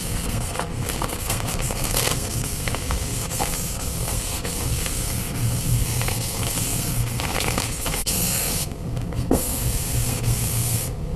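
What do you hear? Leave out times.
Sock-covered covering iron rubbed back and forth over a vinyl decal on a foam wing.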